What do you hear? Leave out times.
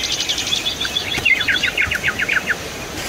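A songbird singing: a thin high note.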